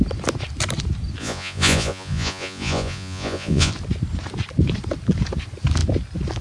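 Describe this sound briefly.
Footsteps on asphalt pavement, an uneven run of scuffs and light thuds mixed with clicks from a hand-held phone being carried.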